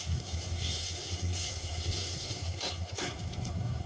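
A wooden spatula stirring and scraping grated radish stir-fry in a nonstick frying pan, over a low steady hum. Two sharp knocks about half a second apart come near the end.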